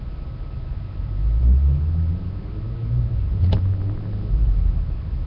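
Low rumbling noise that swells and fades a few times, with one sharp click a little before three and a half seconds in and a faint steady high tone underneath.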